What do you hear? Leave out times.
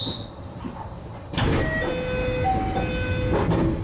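227 series electric train's sliding passenger doors closing: a brief high beep, short chime notes.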